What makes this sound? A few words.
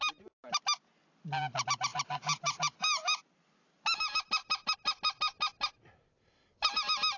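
goose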